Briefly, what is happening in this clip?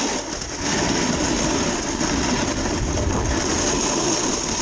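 Snowboard sliding and carving down a groomed slope: the board's base and edges scrape over the snow, the noise swelling and easing with each turn, with wind buffeting the microphone.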